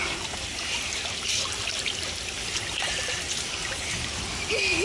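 Swimming pool water trickling and lapping, with small splashy bursts. A short wavering tone is heard near the end.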